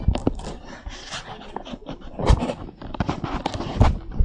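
Handling noise: irregular knocks, clicks and rustling as plastic toys and the recording phone are moved about close to the microphone, with a loud thump about four seconds in and another just after.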